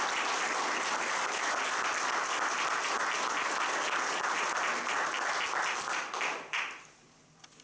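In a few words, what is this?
applause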